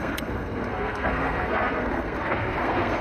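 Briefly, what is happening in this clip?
Jet engine noise from a Red Arrows BAE Hawk T1 on a display pass: a steady, broad rush with no clear tone.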